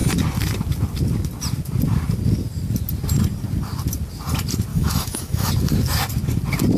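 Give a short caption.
A young cutting-bred colt loping circles in deep sand, its hoofbeats thudding in a running rhythm.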